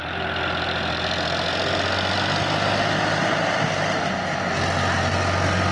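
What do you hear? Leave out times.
Sonalika DI 750 tractor's diesel engine running as it passes close by pulling a trailer loaded with soil.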